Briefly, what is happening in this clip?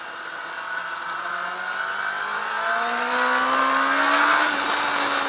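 Sport motorcycle engine heard from an onboard camera under steady wind rush.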